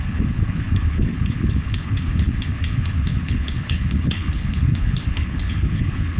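Pliers working at the glued magnet of a 6-inch car speaker, giving a quick run of light clicks, about five a second, from about a second in until near the end. Under it a steady low rumble runs throughout.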